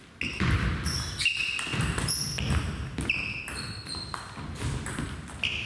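Table tennis rally: the celluloid-type ball clicks sharply off the bats and the table, a hit or bounce every half second or so, each with a short bright ring. It starts about half a second in, over the low background of a large sports hall.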